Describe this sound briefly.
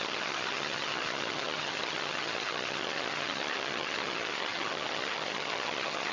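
Fountain water splashing, a steady rushing hiss.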